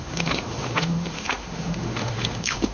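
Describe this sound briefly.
A woman chewing a mouthful of sushi roll with her mouth closed, making many small, irregular wet clicks.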